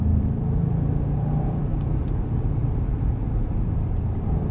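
2005 Ford Mustang GT's 4.6-litre V8 running at a steady cruise through bends, heard inside the cabin with road and tyre noise. The engine note dips slightly just after the start, then holds steady.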